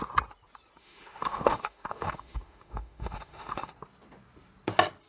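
Irregular knocks, scrapes and rubbing of hands and objects being handled on a sheet of plywood on a workbench, with a sharp knock about five seconds in.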